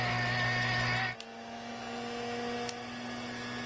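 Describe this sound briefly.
Electric countertop blender blending fruit chunks.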